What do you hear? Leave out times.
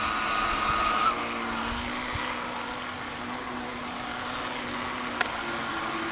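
Electric motor of a 9.6-volt RC toy boat whining steadily as the boat runs in tight circles on the water.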